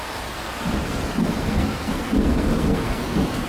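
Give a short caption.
Steady rain hiss.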